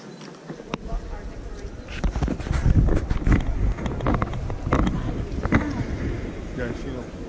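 Rumbling handling and wind noise on the camera's microphone with a few knocks as the camera is swung around, loudest about two and a half to three and a half seconds in, with people's voices in the background.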